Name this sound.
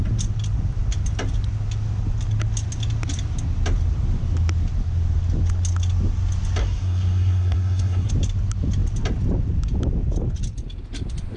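ratchet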